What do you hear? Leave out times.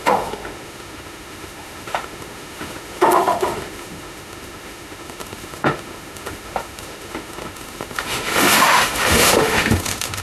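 Kindling fire being lit in a wood stove.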